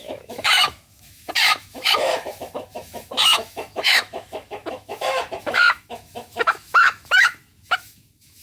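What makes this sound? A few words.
chicken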